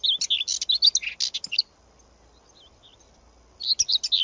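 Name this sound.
songbird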